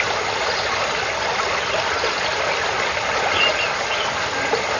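Shallow stream water flowing: a steady, soft wash of water, with a thin, steady high-pitched tone over it.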